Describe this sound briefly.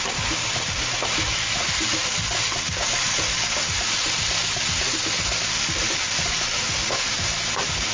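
A spatula stirs and scrapes a sticky mixture of ripe plantain, grated coconut and jaggery water around a nonstick pan over a high flame. A steady frying sizzle runs under it, with scattered light ticks of the spatula against the pan.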